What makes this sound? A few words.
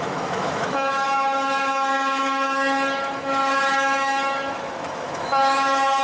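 train horn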